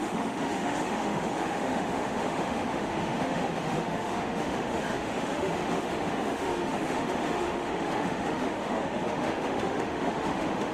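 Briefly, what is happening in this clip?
Freight train of empty flatcars rolling past behind a diesel locomotive.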